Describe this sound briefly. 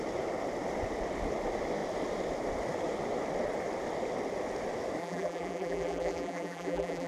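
Steady rush of a shallow, rocky mountain river flowing past, an even noise with no breaks.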